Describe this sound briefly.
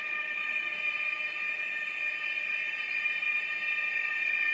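Sound decoder of a Trix 22689 H0 model BR 147 TRAXX AC3 electric locomotive playing the traction converter and motor whine as it runs.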